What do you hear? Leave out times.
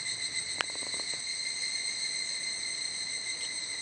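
Insects singing: a continuous fast-pulsing high trill that swells and fades, with a few faint light clicks.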